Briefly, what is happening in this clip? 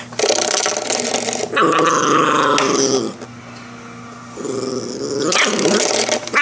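Puppy growling and barking at a spring door stopper.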